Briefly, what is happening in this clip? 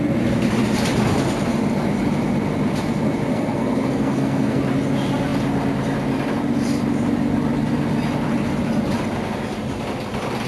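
Mercedes-Benz Citaro Facelift city bus engine idling at a stop, heard from behind the bus.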